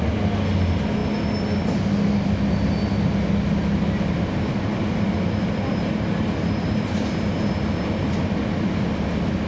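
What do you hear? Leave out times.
Cummins ISL9 diesel engine of a NABI 40-SFW transit bus heard from on board, running with a steady drone. The engine note shifts in pitch a few times.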